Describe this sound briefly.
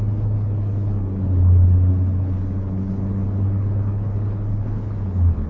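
Ford Fusion Sport's 3.5-litre V6, its two rear mufflers deleted, heard inside the cabin during ordinary driving.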